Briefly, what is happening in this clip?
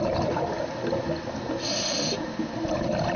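Scuba diver breathing through a demand regulator underwater.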